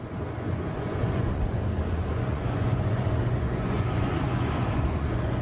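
Steady low outdoor rumble of wind on the microphone mixed with industrial-plant machinery hum, with a faint steady tone running through it. It grows slightly louder and then cuts off suddenly just at the end.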